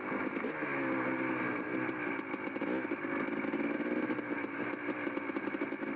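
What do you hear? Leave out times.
Dirt bike engine running at trail-riding speed. Its pitch climbs and drops with the throttle a few times.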